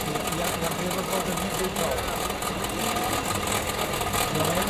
vianden, castle, blacksmith
A blacksmith working with traditional tools and an open fire, demonstrating traditional handcraft skills surrounded by Visitors.
Vianden, Schloss, Schmied
Ein Schmied arbeitet mit traditionellen Werkzeugen und einem offenen Feuer, er demonstriert traditionelle Handwerkskunst, umringt von Zuschauern.
Vianden, château, forgeron
Un forgeron travaillant avec des outils traditionnels sur un feu ouvert, présentant l’art traditionnel de son métier aux visiteurs qui l’entourent.
Project - Klangraum Our - topographic field recordings, sound objects and social ambiences
Vianden, Luxembourg, 9 August